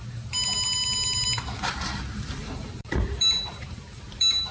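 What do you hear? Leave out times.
Beeper of a 1980s Bayer Diagnostik Glucometer: a long buzzy beep.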